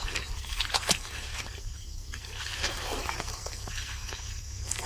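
Muddy water sloshing and splashing in irregular bursts, over a steady low rumble.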